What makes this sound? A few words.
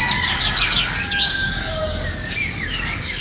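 birds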